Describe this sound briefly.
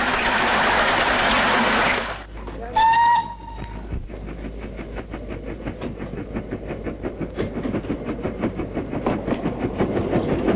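Small 15-inch-gauge steam locomotive, the railway's 0-4-0 engine the Bug, giving one short whistle after a steady hiss that stops abruptly.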